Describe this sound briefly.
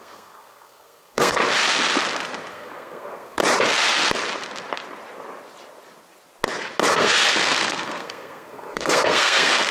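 Raccoon Fireworks 'Captain Raccoon' 20-shot, 1.2-inch-tube fireworks cake firing shot after shot.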